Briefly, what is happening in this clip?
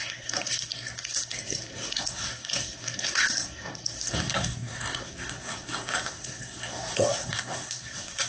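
Hands rubbing a thick marinade into a whole raw lamb carcass: irregular wet squelches and slaps of palms and fingers on the coated meat.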